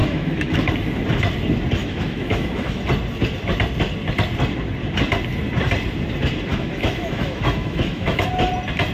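ICF-type passenger coaches of an express train rolling past close by: a continuous rumble of wheels on rail, with sharp knocks as the wheels clack over rail joints, recurring about every half to three-quarters of a second.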